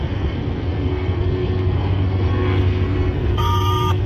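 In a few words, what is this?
train horn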